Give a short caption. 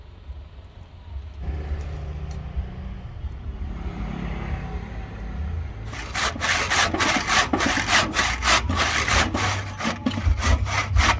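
A handsaw cutting through the protruding end of a palm-wood axe handle: quick back-and-forth strokes in three runs with short pauses.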